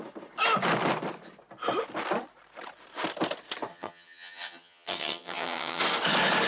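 A run of separate knocks, bangs and clatters, then, about five seconds in, a sudden loud burst followed by a motor vehicle's engine running loudly and steadily.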